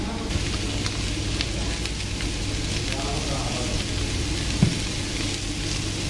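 Lamb arrosticini skewers sizzling on a hot grill tray in a pizza oven: a steady hiss with scattered crackles, starting about half a second in, over a steady low hum.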